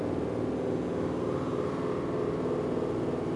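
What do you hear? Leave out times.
Experimental drone soundtrack: a dense, steady low rumble like a running engine.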